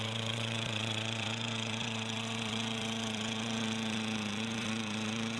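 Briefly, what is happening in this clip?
Tecumseh 6.5 hp GTS single-cylinder four-stroke engine on a Toro Recycler walk-behind mower running steadily.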